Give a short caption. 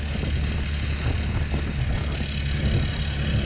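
Wind buffeting the microphone over a heavy engine running steadily.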